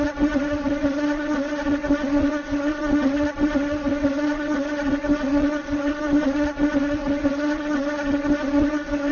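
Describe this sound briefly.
Houseflies buzzing in flight: a steady, loud wingbeat drone with a slightly wavering pitch that never stops.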